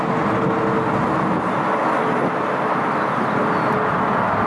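Airbus A320-family jet airliner's twin engines giving a steady rushing roar as it rolls out on the runway just after touchdown.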